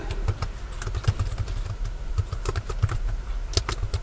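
Typing on a computer keyboard: a faint, irregular run of keystrokes.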